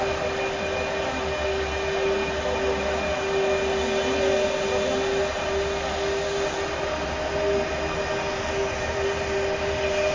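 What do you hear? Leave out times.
CTO760 clamp-on pipe bevelling machine cutting a bevel on a steel pipe end.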